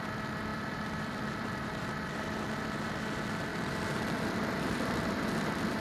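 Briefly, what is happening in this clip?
Motor and propeller of an RC Floater Jet model plane, recorded by its onboard camera: a steady whine over airflow rush.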